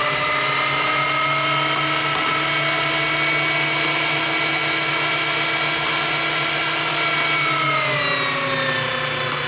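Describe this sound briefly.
LEM electric meat grinder running as it grinds semi-frozen beef chuck through the coarse plate: a steady motor whine.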